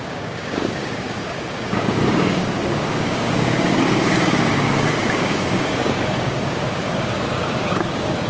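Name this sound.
motorcycle engine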